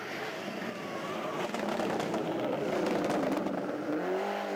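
Rally car engine at speed, growing louder as the car comes closer, with a few sharp crackles. Its revs drop as it slows for the roundabout, then climb again about four seconds in as it accelerates out of the corner.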